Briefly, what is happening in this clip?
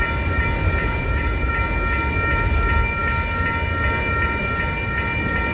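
Freight train of autorack cars rolling through a grade crossing: a steady low rumble of wheels on rail, with the crossing's warning bell ringing throughout as a steady, slightly pulsing high tone.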